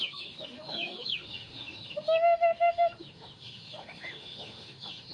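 A flock of young chickens and ducklings peeping: a dense, continuous chorus of short, high, downward-falling peeps. About halfway through, one louder, lower, steady-pitched call rises above them for nearly a second.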